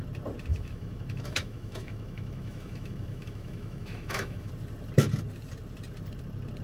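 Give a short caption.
Sailboat's inboard engine running steadily at low speed, a low rumble, with scattered knocks and clicks on deck.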